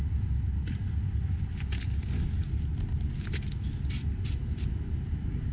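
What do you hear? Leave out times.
Twin MerCruiser 4.3 V6 sterndrive engines of a Sea Ray 280 Sundancer running at idle as the boat manoeuvres, a steady low rumble. Sharp clicks come scattered through it.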